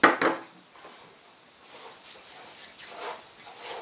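Hand handling at a wooden table: two sharp knocks about a quarter second in as a pair of wire cutters and a grease tube are set down, then soft rubbing and light ticks as fingers work silicone grease onto a rubber motor loop.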